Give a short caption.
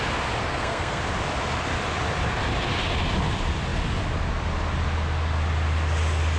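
Freeway traffic on rain-soaked lanes: a steady hiss of tyres on wet road.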